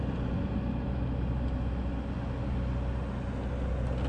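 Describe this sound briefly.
Caterpillar 304E2 CR mini excavator's diesel engine running steadily.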